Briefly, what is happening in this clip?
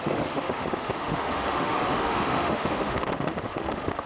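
Heavy wind buffeting and crackle on the microphone from a fast-moving car, over road noise, with a freight train's diesel locomotives and rolling cars running alongside.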